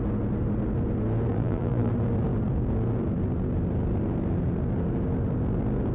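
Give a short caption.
Yamaha Aerox 155 scooter's single-cylinder engine running steadily at cruising speed, a loud drone with small rises and dips in pitch.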